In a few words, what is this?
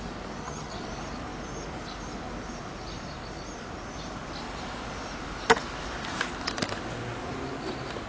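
ambient noise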